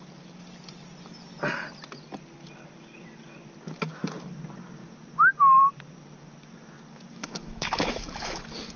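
A person whistling one short note about five seconds in, sliding up and then held briefly. It is loud and close. A short stretch of rustling noise comes near the end.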